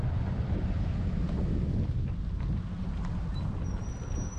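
Wind buffeting the microphone, a steady low rumble, with a thin high squeal near the end.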